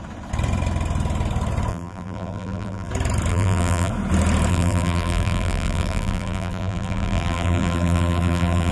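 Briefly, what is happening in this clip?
Massey Ferguson 9000 tractor's diesel engine working under load, hauling a fully loaded trolley through soft dirt. The engine note rises and falls, and the loudness drops and jumps back abruptly several times.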